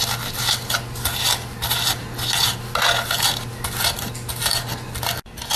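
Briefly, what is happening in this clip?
Tip of a metal fork scraping and pressing garlic cloves and salt against a wooden cutting board, creaming them into a paste: a run of short, irregular scrapes and taps.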